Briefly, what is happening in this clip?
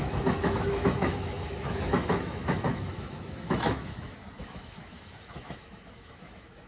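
Nankai 6000 series stainless-steel electric train running close past the platform. Its wheels rumble and clack over the rail joints.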